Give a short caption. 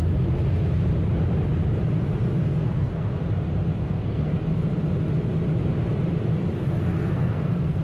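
Car wash dryer blowers running with a loud, steady rumble, heard from inside the car.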